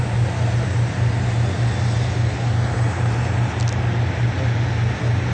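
Multirotor drone's motors and propellers running with a steady, loud low hum, over an even rushing noise.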